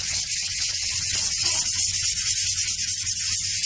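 Blackboard duster wiping chalk writing off a blackboard: a steady scrubbing rasp made of quick back-and-forth strokes.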